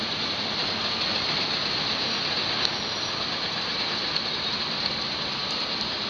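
Cat 320DL hydraulic excavator's diesel engine running steadily under load as the machine dumps its bucket and swings its boom, heard as a continuous even rumble and hiss.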